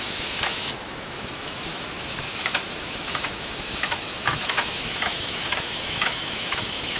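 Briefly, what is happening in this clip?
Six-legged LEGO Mindstorms walking robot stepping along.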